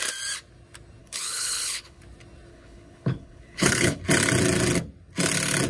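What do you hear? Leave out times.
Cordless drill working into a block of wood. It starts with a string of quick trigger taps.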